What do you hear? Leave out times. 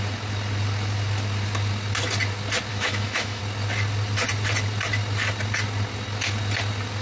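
Kitchen knife cutting garlic cloves on a plastic cutting board.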